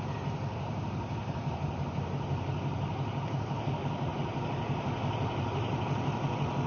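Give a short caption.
Alsthom diesel-electric locomotive 4303 running as it hauls a passenger train past.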